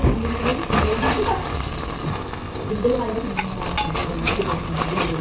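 Pork liver slices sizzling in soy and oyster sauce marinade in a metal wok while metal tongs turn them, with repeated sharp clinks of the tongs against the pan, the loudest about four seconds in.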